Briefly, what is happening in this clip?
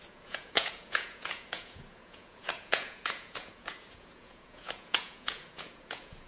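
A tarot deck being shuffled by hand.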